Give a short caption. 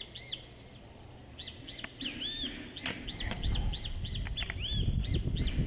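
Small birds chirping over and over in short, arched chirps.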